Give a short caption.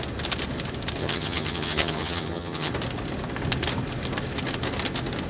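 Road noise inside a moving car: a steady low rumble under a crackling hiss of the tyres rolling over a leaf-strewn road.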